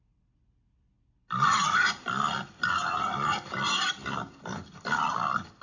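A pig squealing and screaming in a loud run of short, repeated cries, starting about one and a half seconds in.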